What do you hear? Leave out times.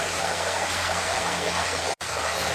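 Steady, fairly faint rush of a small mountain stream running over rocks.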